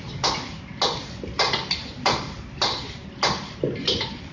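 A metal wok ladle clacking and scraping against a wok while stir-frying, about two sharp strikes a second, mixing spiced salt through the food.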